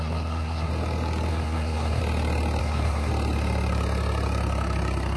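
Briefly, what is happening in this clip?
Swaraj 855 tractor's three-cylinder diesel running steadily under heavy load, pulling a 9-foot rotavator whose blades churn through the soil. The engine holds its revs without dropping despite the deep, full cut.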